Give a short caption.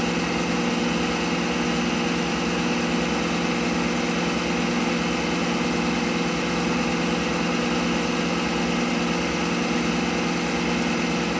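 CNC milling machine spindle running at a constant speed, turning a brass workpiece as a lathe spindle: a steady mechanical hum with several fixed tones.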